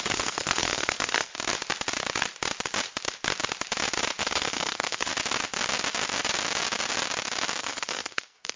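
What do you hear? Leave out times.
Two Broeckhoff Titanium Thunder crackling ground fountains going off. A hiss as they catch.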